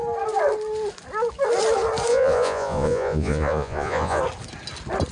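A pack of running hounds baying in full cry on the chase after wild boar: several dogs giving long, drawn-out howling notes that overlap, then shorter barks and yelps in the second half.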